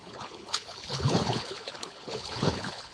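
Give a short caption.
Water splashing and sloshing in a full canal as people wade and swim hauling a fishing net, beating the water to drive fish out of brush piles toward the net.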